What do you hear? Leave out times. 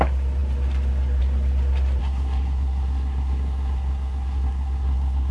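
A steady low rumble with a faint steady hum above it and a few light clicks.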